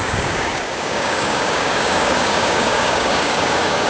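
Ridley Creek in flood, brown floodwater rushing steadily past in a continuous wash of noise that grows a little louder about a second in.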